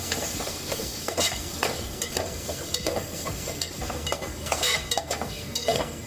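A spatula stirring and scraping fried onion-tomato masala with spice powders around a metal pot, with hot oil sizzling underneath; irregular scrapes and light clacks against the pot, several a second.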